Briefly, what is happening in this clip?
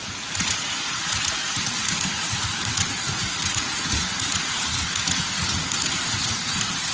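Model train, a Romancecar 50000 VSE, running on model track: a dense, continuous patter of small clicks and rattles from its wheels over the track.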